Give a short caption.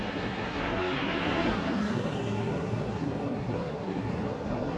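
Car driving along a paved road.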